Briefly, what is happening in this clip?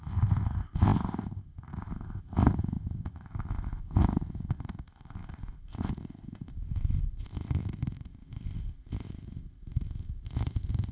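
Domestic cat purring close to the microphone.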